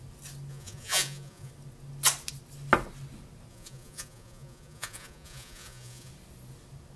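Adhesive tape being pulled off the roll and torn to fasten an elastic ankle bandage: three short, sharp rips in the first half, then a few faint ticks as the tape is handled and pressed down.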